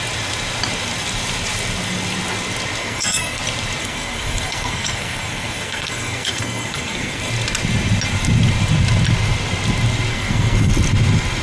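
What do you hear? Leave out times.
A wrench clinking on the fire hydrant's top bolts as they are tightened to stop a leak at the bonnet joint: scattered light metallic clicks and clinks.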